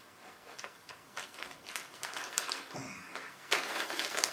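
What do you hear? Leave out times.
Plastic cable ties and LED string cables being handled: scattered small clicks that come faster.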